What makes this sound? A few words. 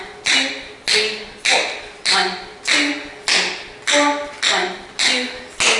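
tap shoes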